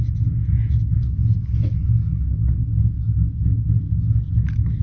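Steady low rumble throughout, with faint rustling and small ticks as hands press reindeer moss onto a wooden birdhouse. One sharp click comes about five seconds in.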